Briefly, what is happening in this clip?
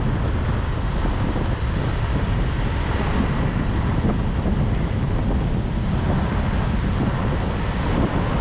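Steady wind noise buffeting the microphone of a moving rider, mixed with the rush of road and traffic noise from nearby motorbikes and cars.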